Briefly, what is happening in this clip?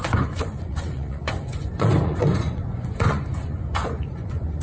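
Basketball bouncing on a paved driveway: about a dozen irregularly spaced thuds, a few of them loud.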